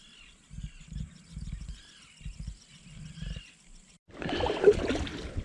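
Wind buffeting the microphone in low rumbling gusts, with a few faint high chirps in the background. After a cut about four seconds in, a louder rushing noise.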